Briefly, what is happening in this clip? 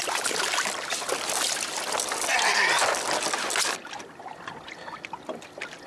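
Sea water sloshing and splashing against a fishing kayak's hull, with wind on the microphone and scattered knocks.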